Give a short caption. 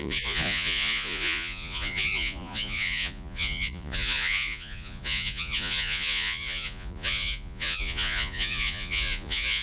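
A flock of seagulls calling close by, many overlapping squawks in a dense, constant chorus.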